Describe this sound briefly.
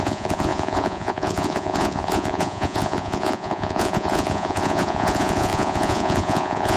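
Aerial fireworks display.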